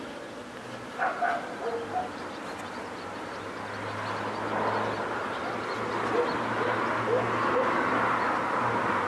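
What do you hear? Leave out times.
Outdoor ambience.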